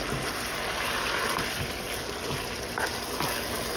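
Chicken pieces and ginger-garlic paste sizzling steadily in hot oil in a nonstick pan while being stirred with a spatula, which knocks against the pan in a few sharp ticks, about one and a half and three seconds in.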